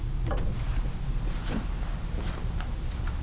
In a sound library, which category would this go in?
Sound effects > Other mechanisms, engines, machines